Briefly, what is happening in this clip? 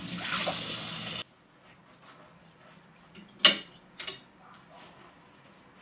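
Kitchen tap running into a stainless steel sink while dishes and cutlery are washed, with scattered clinks of crockery and metal.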